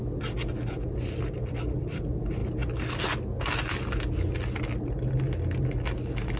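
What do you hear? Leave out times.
Graphite pencil sketching on paper: light, irregular scratching strokes over a steady low background hum.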